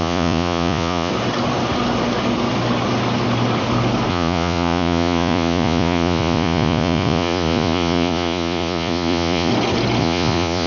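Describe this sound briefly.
Kitchen-towel colour-glue lamination rewinding and perforating machine running at production speed: a steady mechanical hum with a low drone under a dense hiss of rollers and paper web.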